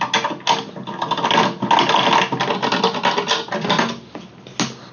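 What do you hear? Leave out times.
Hand Phillips screwdriver turning screws out of the exercise bike's plastic cover.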